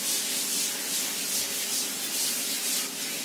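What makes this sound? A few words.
chalkboard eraser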